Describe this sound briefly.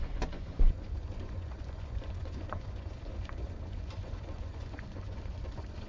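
Hand cooking sounds: scattered clicks and taps of food and utensils being handled over a steady low rumble.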